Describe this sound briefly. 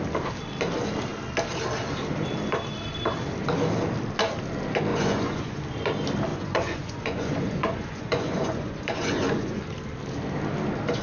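Wooden spatula stirring fig pieces in bubbling sugar syrup in a nonstick frying pan: frequent light knocks and scrapes against the pan over a steady sizzle.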